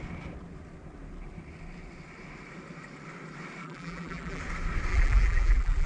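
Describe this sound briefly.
Wind buffeting the microphone of a skier descending at speed, over the hiss and scrape of skis on hard-packed snow.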